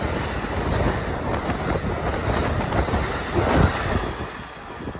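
Amtrak Amfleet passenger coaches rolling past, steel wheels rumbling and clattering on the rails. The sound peaks a little before the end, then fades as the last car clears.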